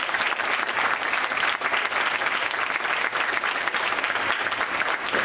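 Audience applauding steadily, many hands clapping at the end of a speech.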